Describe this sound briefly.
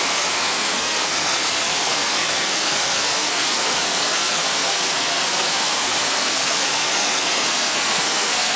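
Rushing water of a waterfall and its stream.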